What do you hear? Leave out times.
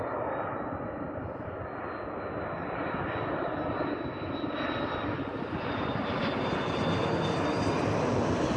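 Airbus A330 twin-engine jet on final approach with its landing gear down, passing low overhead.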